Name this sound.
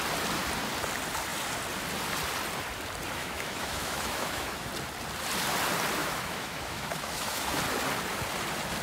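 waves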